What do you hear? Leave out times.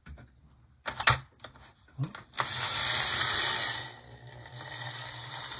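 HO-scale model diesel locomotive with a Bachmann pancake motor whirring along sectional track in two short runs.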